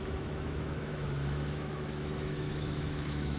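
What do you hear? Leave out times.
Mahindra eMax 20S HST compact tractor's diesel engine running steadily at working revs while driving a snowblower that is throwing snow.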